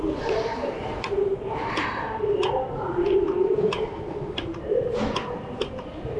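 Footsteps clicking at a walking pace, roughly one or two sharp clicks a second, with people's voices murmuring in the background.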